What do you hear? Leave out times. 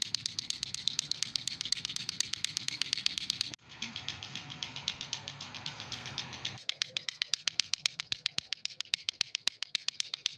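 Lato-lato clacker toy, two hard plastic balls on a string knocking together.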